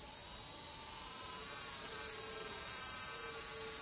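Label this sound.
insects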